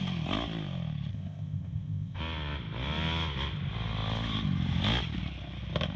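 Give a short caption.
Dirt bike engine revving hard and shifting, the pitch climbing and dropping several times as the rider accelerates.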